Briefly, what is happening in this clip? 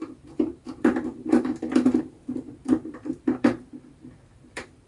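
Irregular clicks and scrapes of a small screwdriver working the screw terminals of an ABB timer relay, mixed with wires being handled.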